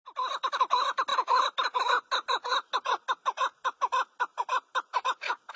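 Chukar partridge calling: a fast, even run of short, downward-sliding notes, about five a second, that stops abruptly just before the end.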